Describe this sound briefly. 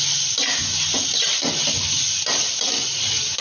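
A spoon scraping and stirring grated apple-and-carrot halwa around a metal pan, with a steady sizzle of frying in ghee.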